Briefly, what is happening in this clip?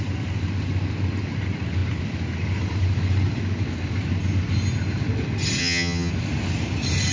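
Ferrovalle diesel freight locomotive's multi-tone air horn sounding at a grade crossing.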